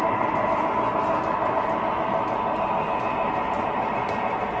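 O scale model freight train running past, led by a Florida East Coast diesel locomotive: a steady rolling noise of wheels and motor on the track, with a high whine that eases off slightly.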